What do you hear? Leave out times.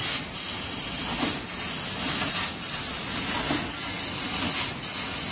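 Trumpf laser cutting machine cutting 2 mm aluminium sheet.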